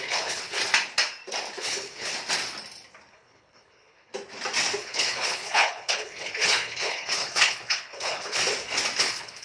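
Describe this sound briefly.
Silk-saree handloom with a punched-card jacquard being worked.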